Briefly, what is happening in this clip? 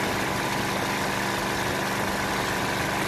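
Motorboat engine running steadily at towing speed, with the rush of water and spray from the wake.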